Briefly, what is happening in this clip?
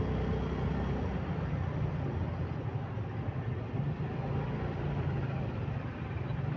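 Riding a motorcycle through city traffic: the bike's engine running and rising and falling in pitch with the throttle, over steady road noise and the traffic around it.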